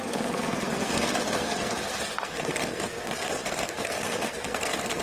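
Electric hand mixer running steadily, its beaters clattering against a glass bowl as an egg is beaten into creamed shortening and sugar.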